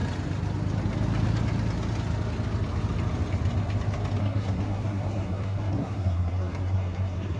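Diesel engines of BMP-2 Sarath tracked infantry combat vehicles idling close by, a steady low hum with a light clatter.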